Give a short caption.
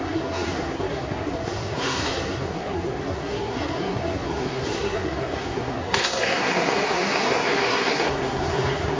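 Steady roar of glassblowing hot-shop burners (furnace and glory hole).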